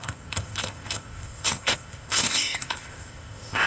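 Metal bars and rails of a graveside casket-lowering device being handled and pulled apart: a run of sharp clanks and clinks, a few of them ringing, over a steady low hum.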